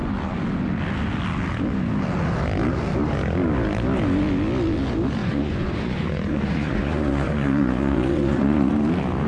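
Motocross bike engine running hard, its pitch rising and falling over and over as the throttle opens and closes.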